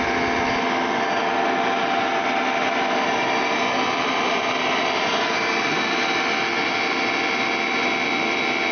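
Electric motor-generator set running steadily: a continuous whirring hum with several steady tones, including a high whine.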